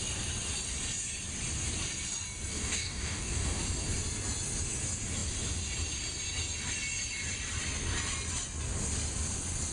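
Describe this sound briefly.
Loaded freight train of covered grain hopper cars rolling past.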